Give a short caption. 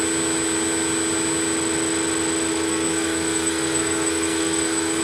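Steady electrical hum with several low pitched tones and a faint thin high whine over light hiss, unchanging throughout: background noise of the recording setup, with no other sound standing out.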